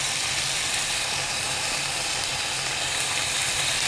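Cubes of beef stew meat sizzling in hot olive oil in a nonstick pan on medium-high heat: a steady hiss with a few faint ticks as the pieces go in to brown.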